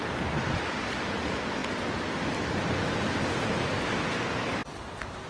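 Steady rushing outdoor noise that cuts off abruptly near the end. A quieter stretch follows with a few light footsteps on the track.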